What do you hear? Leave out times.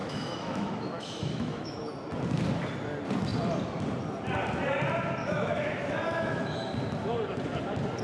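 Basketballs bouncing on a wooden gym court, with background voices talking, in a large echoing hall.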